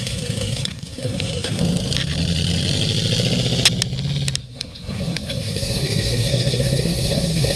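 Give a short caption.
Off-road trials 4x4's engine running under load on a muddy climb, its note rising and falling with the throttle.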